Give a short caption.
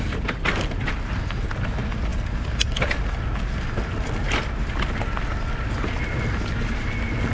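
Wind rushing over the microphone of a handlebar-mounted camera on a moving bicycle, with a low hum from the tyre on asphalt.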